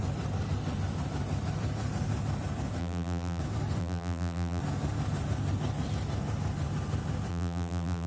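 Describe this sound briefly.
Steady low drone of a boat's engine, heard from on board, running evenly without change.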